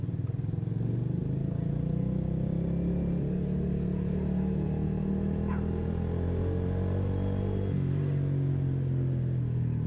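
Small motorcycle engine running while riding, its pitch climbing steadily as it accelerates, then dropping suddenly about seven and a half seconds in as it shifts up a gear.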